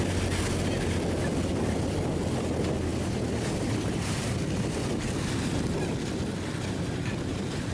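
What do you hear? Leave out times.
Engine of a narrow wooden passenger riverboat running steadily under way, with water rushing along the hull and wind on the microphone.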